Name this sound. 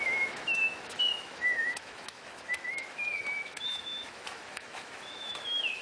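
whistling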